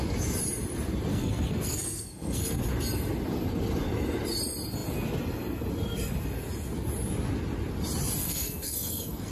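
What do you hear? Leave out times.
CSX intermodal freight train's container and trailer cars rolling past with a steady loud rumble of steel wheels on rail.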